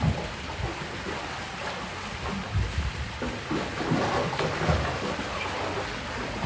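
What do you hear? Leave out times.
Steady rush of river water flowing past, with a few low bumps.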